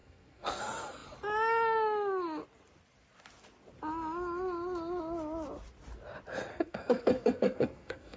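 Domestic cat yowling in a string of drawn-out meows: an arched meow just over a second long, then a longer wavering one of almost two seconds. Near the end comes a quick run of short sounds.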